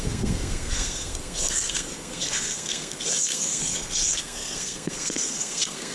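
Fly line being stripped in by hand and falling onto a rubber fly line mat on a skiff's deck: soft, repeated scratchy rustles, with two sharp clicks about four and a half seconds in.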